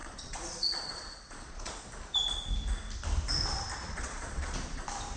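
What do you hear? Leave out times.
Table tennis ball being struck back and forth in a rally.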